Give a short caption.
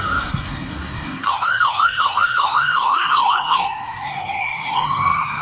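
Fire truck siren, loud and close.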